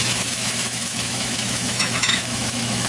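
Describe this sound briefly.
Chopped vegetables sizzling in oil in a stainless-steel frying pan while a spatula stirs them, with scattered short scrapes and knocks of the spatula against the pan. The sizzle swells louder in stretches as the food is turned.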